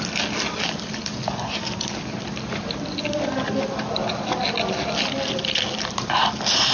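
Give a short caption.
Soft chewing and mouth sounds of a person eating scallop with glass noodles.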